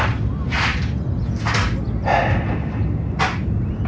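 A few short, soft rustles about a second apart over faint room noise.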